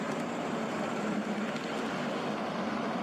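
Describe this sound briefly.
Engine of a 1-inch scale Alco RS3 live diesel-electric locomotive running under way, a steady hum whose pitch wavers slightly up and down.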